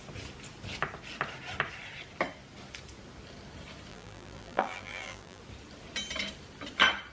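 Chef's knife slicing raw beef shank on an end-grain wooden cutting board: irregular sharp knocks and light scrapes as the blade meets the board, the loudest about four and a half seconds in and near the end.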